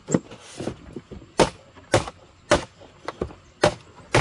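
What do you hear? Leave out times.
Machete blade chopping a bamboo pole.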